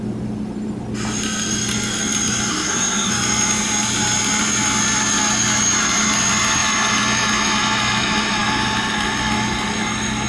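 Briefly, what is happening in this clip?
Electric motors and plastic gears of a Lego Power Functions tractor-trailer whirring as it drives across a tile floor.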